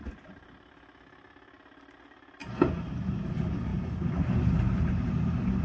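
Folding portable washing machine in its wash cycle: faint for the first two and a half seconds, then a sharp click and its motor starts again with a steady low hum.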